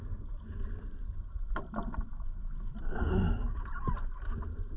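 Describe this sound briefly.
Water sloshing against the hull of a drifting boat, with wind on the microphone and a few sharp knocks as freediving fins and dive gear are handled on deck.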